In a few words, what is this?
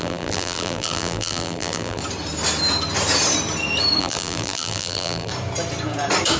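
bolts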